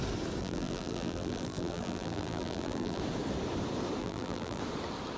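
Surf breaking and washing up a pebble beach, a steady, even rush of waves.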